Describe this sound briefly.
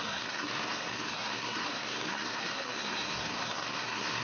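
Steady, unchanging engine drone of wheeled armoured cars driving past in a parade column, with an even hiss over it.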